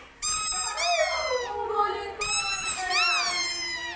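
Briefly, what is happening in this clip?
Siberian husky howling in drawn-out, wavering calls, each swooping up and down in pitch, about three in a row with short breaks between them.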